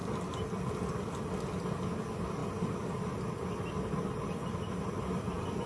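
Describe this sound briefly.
Homemade stove burning used oil, running with a steady low noise.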